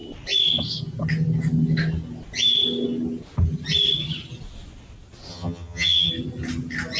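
A bird chirping faintly in the background: short calls that sweep up quickly and hold one high note, five times, one to two seconds apart. A single sharp click comes about halfway through.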